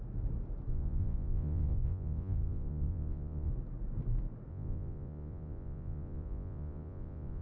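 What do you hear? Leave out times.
Low, steady rumble of a car driving, heard from inside the cabin. It swells briefly a couple of times.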